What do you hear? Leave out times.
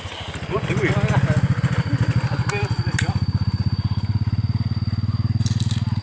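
Plastic pesticide bottle and cap being handled and measured over a bucket.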